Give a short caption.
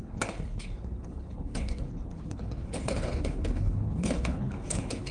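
Light clicks and rattles from a small metal model water turbine being turned by hand, over a low rumble.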